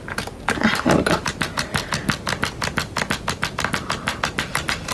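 Plastic pump head of a foundation bottle being pressed over and over, making a quiet, fast run of small clicks, about seven a second.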